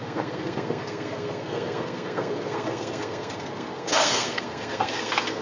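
Train running at speed: a steady rumble of wheels on rail and running gear. About four seconds in there is a sudden loud rush of noise lasting well under a second.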